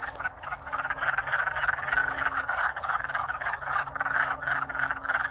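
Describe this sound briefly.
A dense chorus of wood frogs, many calling over one another in a loud, unbroken din: males courting in a breeding pond after the spring thaw.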